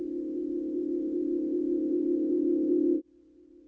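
A low, steady droning tone of a few notes held together, growing louder, then cut off abruptly about three seconds in before coming back quietly and swelling again.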